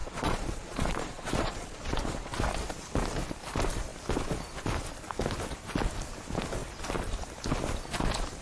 This is me hiking in the forest :-)